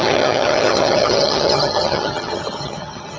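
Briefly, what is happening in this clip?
Woodland night ambience.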